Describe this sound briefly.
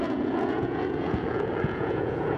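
Jet engine noise of a fighter flying a tight, high-G pass overhead.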